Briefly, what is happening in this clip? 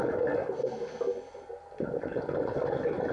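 Underwater, a diver's exhaled breath bubbles out of a scuba regulator fed by a homemade 12-volt air-pump supply.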